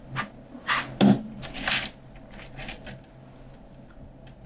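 Small tools and metal pieces being picked up and set down on a jeweller's workbench: a scatter of clicks and knocks, the loudest about a second in.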